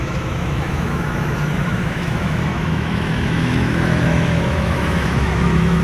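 Road traffic with a motor vehicle engine running, slowly growing louder.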